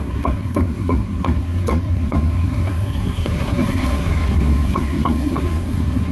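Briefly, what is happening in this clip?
Steel cleaver chopping roast meat on a thick wooden chopping block.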